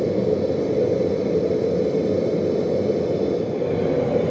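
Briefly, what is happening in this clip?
Propane burner of a small 2 kg gas melting furnace running.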